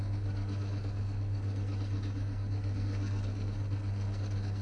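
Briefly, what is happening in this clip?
Bench drill press motor running steadily with a strong low hum while a small pilot hole is drilled through a rod for a split pin.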